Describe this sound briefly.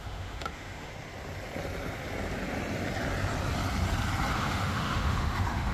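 A road vehicle passing by.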